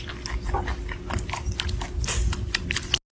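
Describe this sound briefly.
Newborn kittens suckling from their mother cat.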